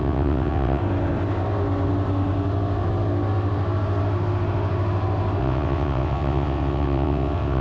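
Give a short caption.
Twin Mercury outboard motors driving a boat at speed: a loud, steady engine drone that holds one pitch throughout.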